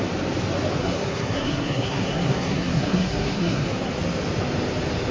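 Steady machine whir of a running tunnel-type microwave sterilization machine, its fans and conveyor belt going, with a low hum underneath.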